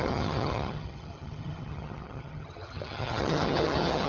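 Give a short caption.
Small waves washing up on a sandy beach.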